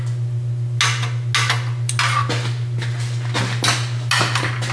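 Sharp metallic clicks and clinks of a torque wrench and socket working on the 13 mm transmission pan bolts, a handful spaced irregularly, over a steady low hum.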